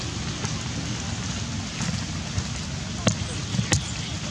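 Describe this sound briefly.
Steady rain falling on stone and wet ground, with a few sharp drop taps.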